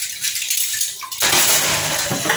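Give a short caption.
Kitchen tap running onto hands and utensils in a stainless steel sink: steady splashing water with frequent clinks and knocks of steel vessels and glass tumblers being handled and rinsed.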